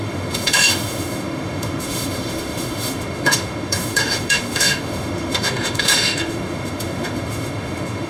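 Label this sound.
bowl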